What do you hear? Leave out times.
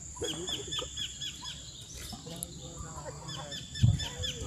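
Shovels working a pile of loose soil mix: a dull thump.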